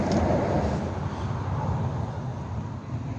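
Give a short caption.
Wind rumbling on a handheld microphone over outdoor street ambience.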